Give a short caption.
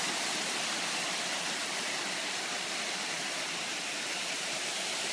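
Ring of fountain jets bubbling up and splashing back into the basin, a steady continuous rush of water.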